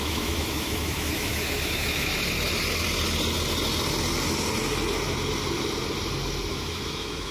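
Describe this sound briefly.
Alstom Coradia LINT 54 diesel multiple unit running past close by, its diesel engines growling low under the hiss of wheels on rails.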